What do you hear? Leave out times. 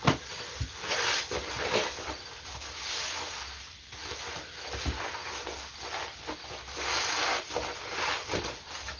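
Wet sponges squeezed and kneaded by hand in thick soapy lather: a fizzing, crackling hiss of foam that swells with each squeeze, with soft squelches and a few sharp wet clicks.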